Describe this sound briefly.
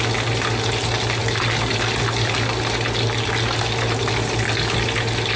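Marinated chicken pieces deep-frying in hot oil: a steady sizzle full of constant fine crackles and pops, over a low steady hum.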